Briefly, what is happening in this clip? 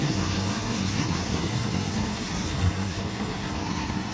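Farm harvesting machine running: a steady engine rumble with mechanical noise.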